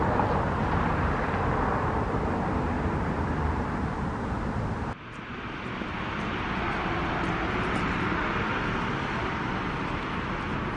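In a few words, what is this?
vehicle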